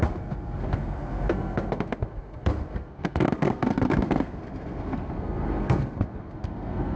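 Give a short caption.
Fireworks display.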